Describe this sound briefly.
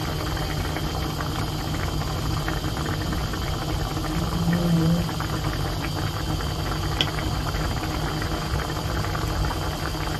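Vegetable paella broth bubbling at a steady boil in a paella pan.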